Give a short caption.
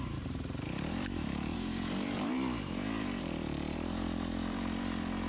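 Yamaha dirt bike engine running loud while being ridden. Its revs rise and fall again and again with the throttle.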